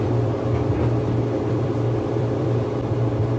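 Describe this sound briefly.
Steady hum of a motor-driven appliance running.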